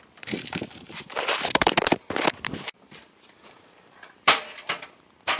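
Camera handling noise: crackling rustle and rubbing on the microphone in several bursts while the camera is picked up and moved. It then goes quieter, with a sharp click about four seconds in and another short rustle near the end.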